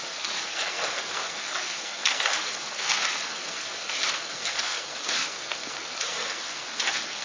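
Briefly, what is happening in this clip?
Water running steadily.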